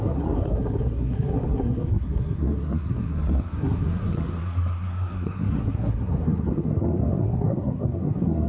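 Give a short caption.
Wind buffeting a cell phone's microphone in heavy gusts.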